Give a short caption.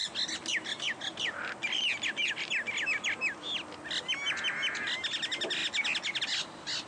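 Common myna calling.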